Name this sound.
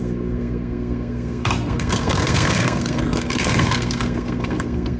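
food preparation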